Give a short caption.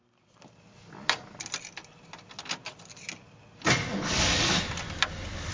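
The 1966 Ford F100 pickup's engine is started. First come a few sharp clicks and rattles at the controls.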